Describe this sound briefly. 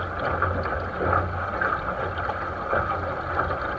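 Water rushing and splashing along the hull of a 470 sailing dinghy under sail, a steady hiss with an irregular low rumble underneath.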